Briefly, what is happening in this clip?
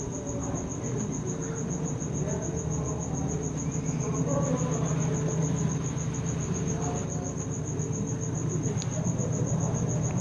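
Steady high-pitched insect trill, pulsing evenly without a break.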